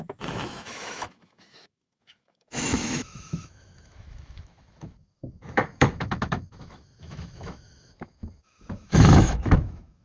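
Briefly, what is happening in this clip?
A series of separate wooden knocks and thumps at uneven spacing.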